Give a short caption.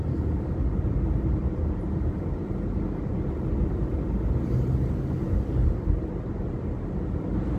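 Steady engine and road noise heard from inside a moving car.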